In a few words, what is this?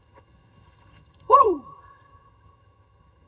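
animal call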